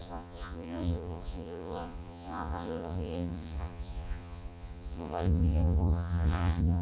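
Chickens clucking in short repeated calls, with many short high chirps running through. About five seconds in, a loud low rumble joins.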